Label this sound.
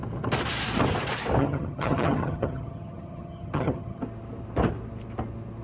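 garbage truck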